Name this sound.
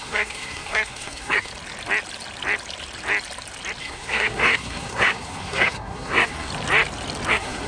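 duck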